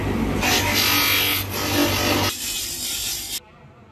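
Power-driven cloth buffing wheel running with a steady motor hum, then a loud hissing rub from about half a second in as the buff works the stainless steel, cutting off suddenly near the end.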